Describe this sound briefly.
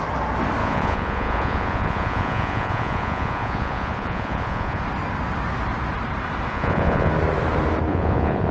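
Steady city road traffic.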